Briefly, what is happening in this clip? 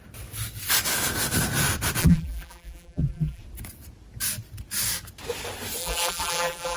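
Paper and plastic packaging rustling in uneven spells as a mailing envelope, a cardboard mailing tube and a plastic sleeve are handled and a rolled paper sheet is unrolled.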